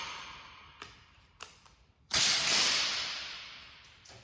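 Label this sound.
air rifle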